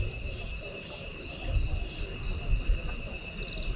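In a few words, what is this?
insects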